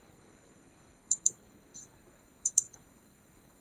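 A computer mouse being clicked in two quick double-clicks, with a fainter single click between them; the room is otherwise quiet.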